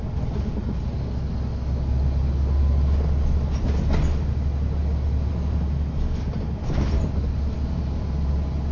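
Caterpillar C13 ACERT diesel engine of a NABI 40-foot transit bus running with a steady low drone, heard from the rear seats inside the bus. A few short rattles cut through about four and seven seconds in.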